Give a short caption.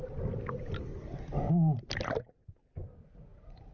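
Water gurgling and sloshing around a spearfisher's camera as it moves through the river, underwater and at the surface.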